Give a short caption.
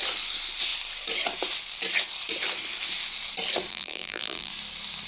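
Vegetables sizzling as they are stir-fried in a thick spice paste in a wok, while a metal spatula stirs and tosses them to coat them in the masala, scraping and knocking against the pan in frequent sharp clicks.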